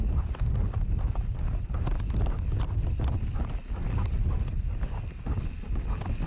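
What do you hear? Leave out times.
Wind buffeting the microphone of a GoPro Hero 8 strapped to a running dog's chest harness. Frequent quick knocks and scuffs come from the dog's strides jolting the camera and harness.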